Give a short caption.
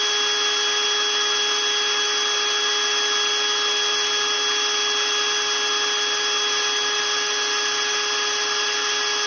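Parkside X12V Performance 12 V brushless drill-driver running without load in first (low) gear, chuck at about 370 rpm.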